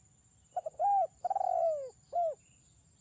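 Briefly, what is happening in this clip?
Spotted dove (tekukur) cooing.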